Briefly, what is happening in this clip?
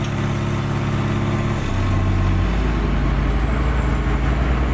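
HOWO dump truck's diesel engine running at raised revs, as is done to drive the hydraulic hoist that lifts the tipper bed.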